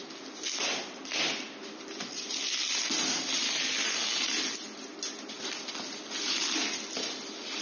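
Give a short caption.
Wrapping on a rolled-up mattress rustling and crinkling in irregular bursts as hands press and handle it.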